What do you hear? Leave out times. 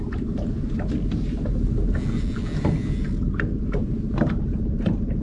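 Small boat's outboard motor running slowly at trolling speed, a steady low drone. Scattered clicks and knocks and a few short spells of hiss sound over it.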